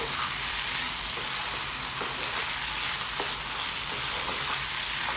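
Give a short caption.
Chicken pieces, bell peppers and peanuts sizzling in oil in a non-stick frying pan, stirred with a wooden spatula. A steady sizzle with a few light scrapes and taps of the spatula.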